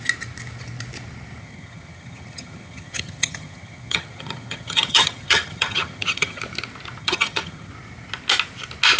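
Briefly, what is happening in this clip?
AA batteries clinking into the spring contacts of a plastic toy's battery compartment, with the plastic cover clicking and rattling as it is handled. Short scattered clicks and clatters.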